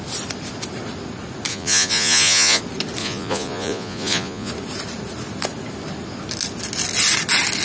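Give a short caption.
Small scissors snipping into a strip of dried lontar palm leaf (ental). There are about six short runs of cutting, with light clicks and leaf handling in between.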